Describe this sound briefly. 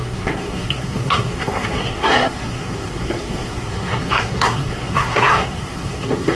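Eating sounds: a metal spoon clicking and scraping against a plastic takeout bowl, with chewing between.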